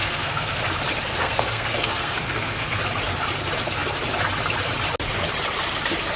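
Steady rush of running water, like a stream, with a momentary dropout about five seconds in.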